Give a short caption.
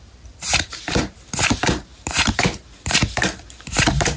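Pokémon trading cards being flipped through by hand, each card slid off the stack with a light snap, making an irregular series of sharp clicks.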